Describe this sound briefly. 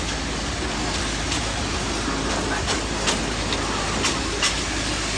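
Narrow-gauge (760 mm) steam locomotive running along the line, with steady train noise and scattered clanks from the train.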